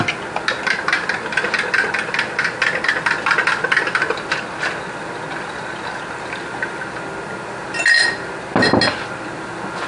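Kitchen utensils clicking and scraping against a stainless steel stockpot in a quick, irregular run for about five seconds. Near the end comes a ringing metal clink, then a sharp knock that is the loudest sound.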